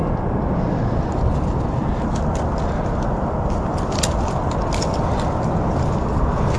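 Steady low rushing noise, with scattered light clicks and crackles of twigs and leaves through the middle as a climber moves through tree branches.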